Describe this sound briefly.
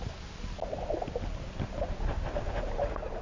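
Muffled underwater sound in a swimming pool: a low rumble of moving water with gurgling and faint, short, muffled tones.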